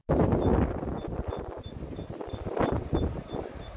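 Wind buffeting an amateur camera's microphone outdoors, loudest at first and easing off, with a faint high beep repeating about three times a second.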